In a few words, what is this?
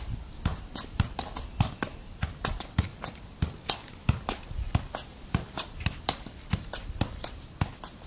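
football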